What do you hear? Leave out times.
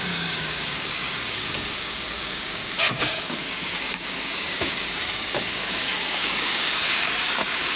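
Compressed air hissing steadily out of the burst coiled air-gun hose on a Scania truck's air system.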